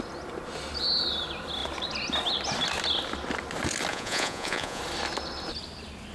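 Birds chirping in short gliding calls, with scattered clicks and knocks.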